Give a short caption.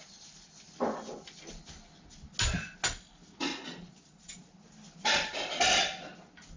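Glass lamp shades and brass fittings of a ceiling pendant lamp clinking and knocking as they are handled.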